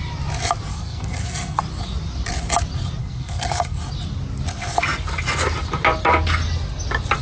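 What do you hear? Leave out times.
Kitchen knife cutting onion on a wooden board: sharp knocks and crisp cuts at uneven intervals over a steady low background rumble.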